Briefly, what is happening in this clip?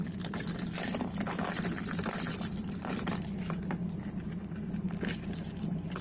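Cat batting the ball around a plastic circular track toy: the ball rattles and jingles through the track in irregular bursts of clicks.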